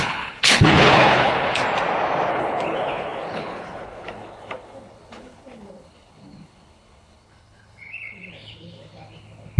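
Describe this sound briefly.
Hi-Point 995TS 9mm carbine firing single shots, each with a long echoing tail.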